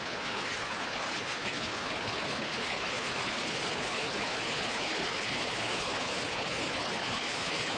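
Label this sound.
rushing noise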